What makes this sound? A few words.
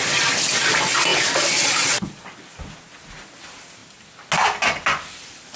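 cooking pots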